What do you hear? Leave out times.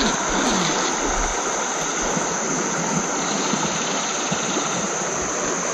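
Flowing river water with a steady high drone of insects over it.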